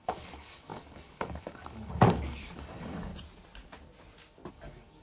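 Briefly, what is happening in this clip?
Scattered footsteps, knocks and prop handling on a wooden stage.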